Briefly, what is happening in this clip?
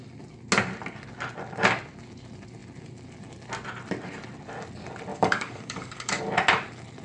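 A spoon stirring thick sauce in a cast-iron skillet, making irregular sharp clinks and scrapes against the pan.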